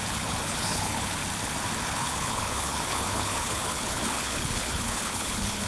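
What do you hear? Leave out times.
Steady low rumble of distant road traffic, an even background noise with no sudden sounds.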